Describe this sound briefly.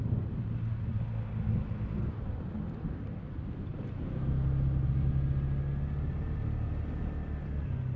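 Shineray Urban 150 scooter's single-cylinder engine running at low speed on a cobblestone road.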